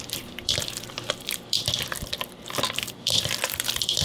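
Hands kneading sticky fathead dough in a bowl to work in a raw egg: irregular squelches and sticky smacks, a few of them sharper and louder.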